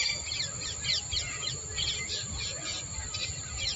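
Many small birds chirping in a busy chorus of short, quick falling chirps that overlap throughout, over a steady high-pitched tone.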